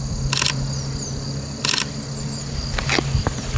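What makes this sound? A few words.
camera shutter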